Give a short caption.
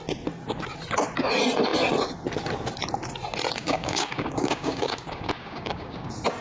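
Close-miked eating of raw marinated crab: wet slurping and sucking of the meat from the shell, with smacking chews and sharp clicks of crab shell being pulled apart.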